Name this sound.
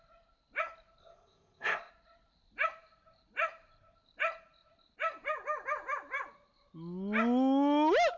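dog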